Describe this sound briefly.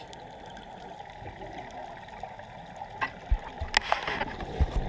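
Scuba diver breathing through a regulator, heard underwater.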